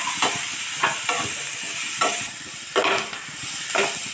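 Chopped onions sizzling in hot oil in a frying pan, with a metal slotted spoon scraping and knocking against the pan every second or so as they are stirred and sautéed until soft.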